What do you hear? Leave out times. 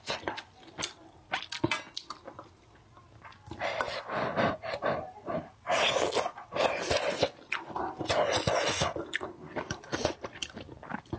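Close-miked eating sounds: chewing saucy stewed bullfrog and green beans.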